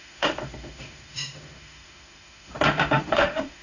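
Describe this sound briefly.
Hacksaw sawing back and forth across the head of a small metal screw held in pliers, cutting a straight slot so it can be turned with a flat-blade screwdriver. A few clinks of tools being handled come first.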